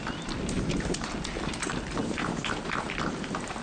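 Audience applauding: scattered, irregular claps.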